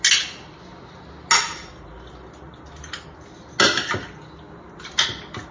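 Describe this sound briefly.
Metal spoons clinking against a glass baking dish while tossing chunks of raw pork in a liquid marinade.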